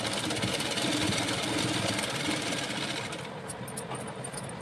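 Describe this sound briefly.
Steady mechanical hum, with scattered small clicks and rustles of fabric and paper being handled.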